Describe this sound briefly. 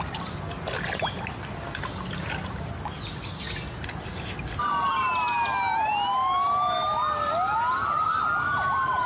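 Water sloshing and splashing as a toy fire truck is washed by hand in a bucket.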